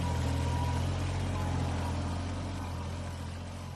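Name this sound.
tractor engine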